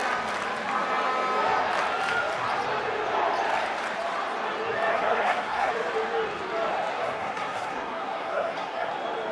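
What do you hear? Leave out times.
Basketball being dribbled on a hardwood court during play.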